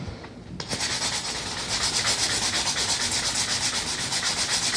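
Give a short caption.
Hand sanding of a cup, quick back-and-forth rubbing strokes over the surface to smooth imperfections on a decal.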